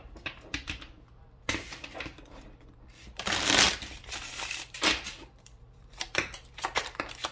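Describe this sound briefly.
A deck of oracle cards being shuffled by hand: irregular flicking and clicking of card edges with several loud swishes.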